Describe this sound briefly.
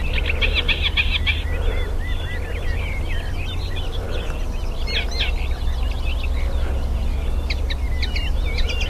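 Reed warbler singing: a long, jerky run of chattering, rapidly repeated churring and chirping phrases.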